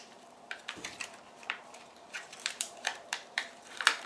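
Fingernails picking at a sticker sheet and a paper sticker being peeled from its glossy backing: a string of small, irregular clicks and crackles.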